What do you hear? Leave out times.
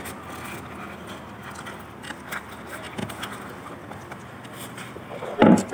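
Table-side eating sounds: fried chicken strips and small plastic dipping-sauce cups being handled, with scattered light clicks and knocks. Two sharp knocks.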